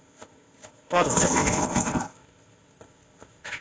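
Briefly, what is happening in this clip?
Cleaver chopping on a wooden cutting board: a few single taps.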